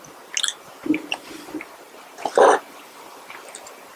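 Close-miked chewing of fast food: short crisp crunches and wet mouth clicks, with one louder, longer chewing sound about two and a half seconds in.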